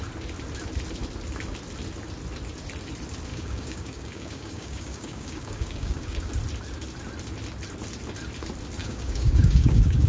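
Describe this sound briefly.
Steady rain falling on a wet concrete patio and wooden deck: a fine, even patter of many drops.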